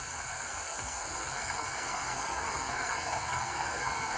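XHData D-808 portable radio on the 126.500 MHz air band, giving a faint steady hiss of static with no transmission coming through.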